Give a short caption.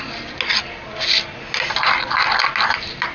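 A spoon stirring thick ketchup-and-mustard sauce in a bowl: irregular scraping strokes with sharp clicks where it knocks against the bowl's side.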